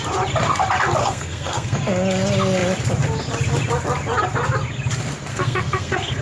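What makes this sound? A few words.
chicken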